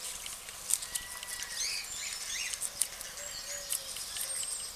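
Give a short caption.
Small birds chirping and trilling in short high calls, with faint crisp clicks of a guinea pig chewing lettuce leaves.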